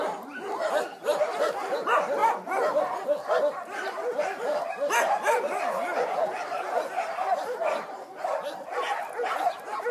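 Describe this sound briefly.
Many dogs barking at once: a dense, unbroken chorus of overlapping barks and yips.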